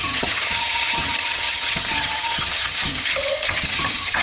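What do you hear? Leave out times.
Diced chicken, vegetables and rice stir-frying in a stone-coated frying pan with a steady sizzle, while a wooden spatula scrapes and taps against the pan in short, irregular clicks.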